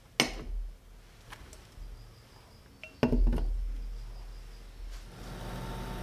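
A steel induction diffuser plate set down on a glass-top induction cooktop with a sharp metallic clink, then a stainless steel moka pot set onto the plate with two quick clinks about three seconds in. Near the end the Iris Ohyama induction cooktop starts heating with a steady electrical hum.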